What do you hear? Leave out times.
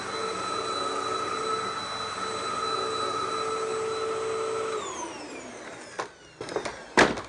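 Hoover WindTunnel upright vacuum running steadily with its brush roll driven by a freshly replaced belt, now spinning at full speed.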